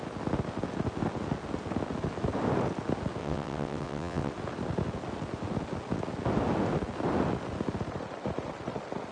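Heavy rain mixed with hail pelting rooftops: a dense, steady patter of countless small impacts that swells louder a few times.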